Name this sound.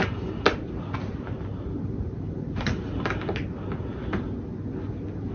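cat paws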